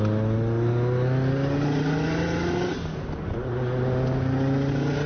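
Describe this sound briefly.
Modified car's engine heard from inside the cabin, accelerating hard through the gears. The pitch climbs steadily in each gear.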